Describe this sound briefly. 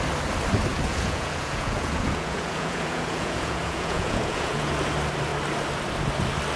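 Sea surf washing and breaking over shoreline rocks, a steady rushing sound, with wind buffeting the microphone. A faint low hum comes and goes underneath.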